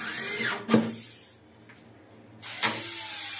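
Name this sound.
electric drill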